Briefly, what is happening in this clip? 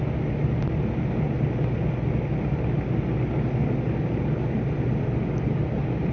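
Steady low rumble of outdoor background noise, even throughout.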